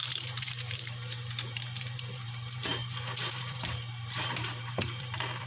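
Close-up chewing of food with the mouth closed: irregular clicks and crackles, over a steady low hum.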